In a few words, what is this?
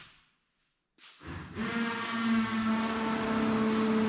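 electric motor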